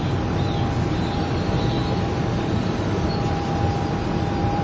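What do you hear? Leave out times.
Steady rushing noise with a thin, unchanging tone running through it and a few faint, short high chirps; no bang or crack stands out.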